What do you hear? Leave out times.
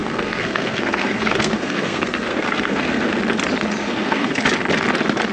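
Mountain bike ridden downhill on a dirt and rocky trail: a steady rush of knobbly tyres rolling over the dirt, with frequent sharp knocks and rattles as the bike hits rocks and bumps.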